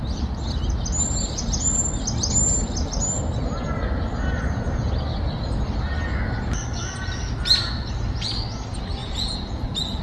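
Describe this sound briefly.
Several small birds chirping and singing in short calls and quick runs of notes. Beneath them is a steady low hum of outdoor background noise.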